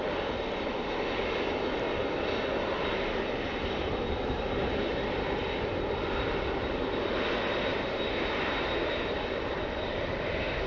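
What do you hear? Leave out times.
Boeing 747-8F's four GEnx-2B turbofan engines running at taxi power as the freighter rolls along the taxiway: a steady jet rumble with a thin high whine held throughout.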